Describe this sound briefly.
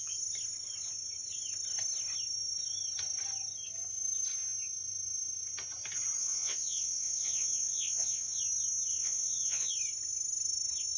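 Insects chirring steadily at a high pitch.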